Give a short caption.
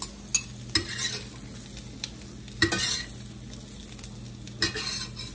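Metal spatula scraping and scooping fried potato slices and onions out of a cast-iron skillet while the food sizzles.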